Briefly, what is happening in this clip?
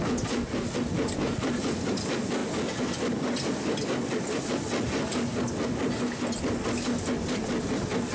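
BR Standard Class 4MT 4-6-0 steam locomotive No. 75078 running under way, heard close beside the engine: a steady rapid rhythm of exhaust beats and working motion over a constant hum.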